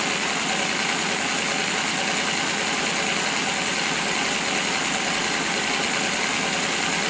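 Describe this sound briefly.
Handmade Patelo miniature W-32 engine (47.5 cm³) running steadily, a dense, even mechanical whir.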